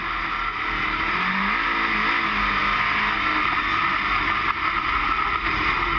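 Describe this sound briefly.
Dirt-track race car's engine at racing speed, heard from inside the cockpit along with the wind and rumble of the car.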